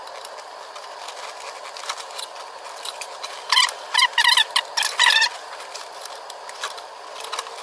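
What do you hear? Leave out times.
Wrench turning an AN hose-end fitting held in a bench vise, screwing it down onto the fuel hose.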